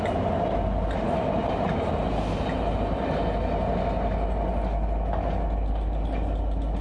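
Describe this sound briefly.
Colas Rail Class 67 diesel locomotives, each with a V12 two-stroke diesel engine, running steadily as their test train rolls past, with rail and wheel noise from the coaches.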